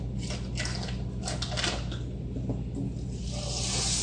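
A butter wrapper crinkling in quick, irregular crackles as it is pulled open. About three and a half seconds in, the butter goes into a hot cast-iron skillet with a little olive oil and starts to sizzle, a hiss that swells and then holds.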